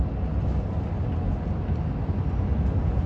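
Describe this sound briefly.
Road vehicle driving along.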